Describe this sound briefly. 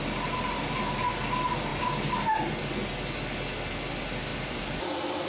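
A metal lathe running as a centre drill cuts into a spinning stainless steel cylinder.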